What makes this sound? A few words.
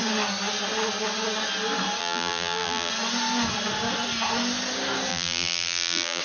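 angle grinder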